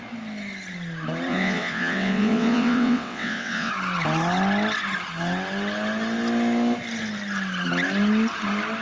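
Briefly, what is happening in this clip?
Rally car engine revving hard and dropping back again and again as the car slides around cones, with tyre squeal from the sliding tyres.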